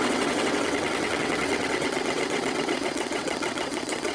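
Stuart triple expansion model steam engine running on steam, a fast, steady, even clatter of its exhaust beats and motion work, now that the condensed water has been cleared and blown out through the exhaust. It gets slightly quieter a couple of seconds in.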